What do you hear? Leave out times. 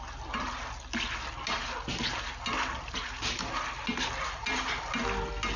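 Sugar syrup bubbling and sizzling around banana slices in a frying pan as they are candied, with wooden chopsticks clicking now and then against the pan as the slices are stirred.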